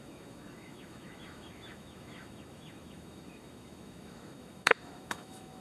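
A run of faint bird chirps, then a sharp snip about four and a half seconds in and a smaller one just after: pruning shears cutting a bonsai branch.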